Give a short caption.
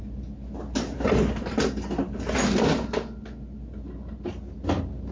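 Scattered clicks and knocks from gear being handled.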